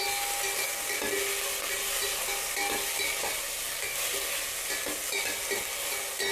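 Chopped vegetables sizzling in hot oil in a stainless steel pot as they are stirred, with a stirring utensil knocking against the steel pot every second or so, each knock ringing briefly; the loudest knock comes near the end.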